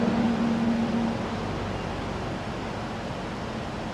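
Steady hiss of outdoor background noise, with a low steady hum that fades out about a second in.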